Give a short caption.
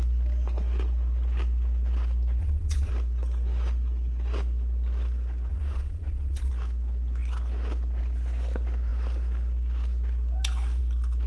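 Freezer frost ice being bitten and chewed close to the microphone: scattered crunches.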